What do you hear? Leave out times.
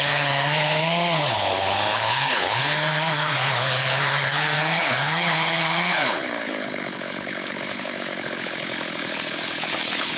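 STIHL MS 382 two-stroke chainsaw running at full throttle and cutting into a tree trunk, its pitch dipping and recovering several times as the chain bogs under load.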